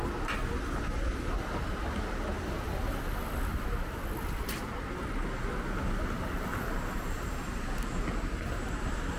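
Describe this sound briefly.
City street traffic: cars running and passing along a busy avenue.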